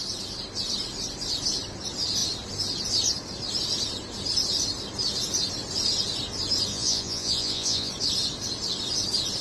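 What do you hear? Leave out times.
A dense chorus of many small birds chirping high and fast in the trees, unbroken throughout.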